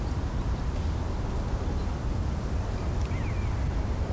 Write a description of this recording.
Glider pilots take off with the help of a cable winch and in between take off and land small aircraft